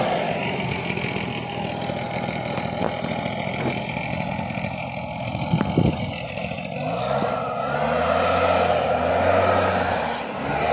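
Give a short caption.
Small petrol engine of lawn-care equipment running, its pitch rising and falling as the throttle is worked.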